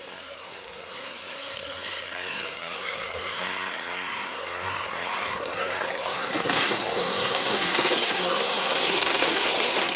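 Racing longtail boat engine running near idle with its pitch wavering as the throttle is worked. It grows louder and revs higher from about six and a half seconds in.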